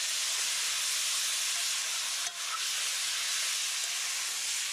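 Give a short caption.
Chicken pieces frying in hot oil in a pot: a steady sizzle with scattered small pops and crackles.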